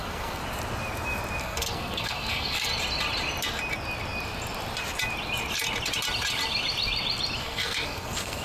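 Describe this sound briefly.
Wood campfire crackling with scattered sharp pops.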